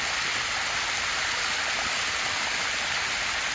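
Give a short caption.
Small waterfall: water sheeting down a steep rock face, a steady rushing hiss.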